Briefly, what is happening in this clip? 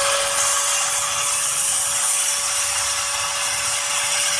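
Corded angle grinder switched on.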